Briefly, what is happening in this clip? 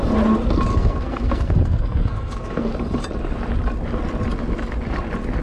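Mountain bike riding down a dirt and gravel trail: the tyres rumble over the rough ground and the bike rattles and knocks over bumps, mixed with wind buffeting the action camera. A steady high thin tone runs underneath.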